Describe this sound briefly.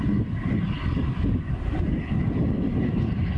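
Two steam locomotives double-heading a passenger train past at speed, a heavy rumble of exhaust and running gear.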